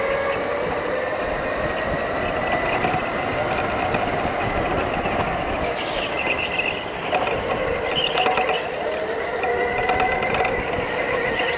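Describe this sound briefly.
Indoor racing go-karts' electric motors whining at speed, several tones gliding up and down as the karts accelerate and brake through the corners.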